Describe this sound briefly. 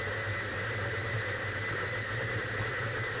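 Harsh noise wall: a loud, unchanging wall of heavily distorted static with a steady high tone running through it.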